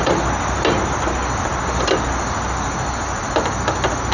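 A screwdriver and small self-tapping screws clicking and ticking against a sheet-metal grease shield as the screws are started by hand. There are a handful of short, sharp clicks at uneven intervals.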